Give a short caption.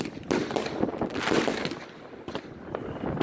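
Consumer fireworks cake (a multi-shot battery, the Piromax Hydra) firing aerial shells one after another.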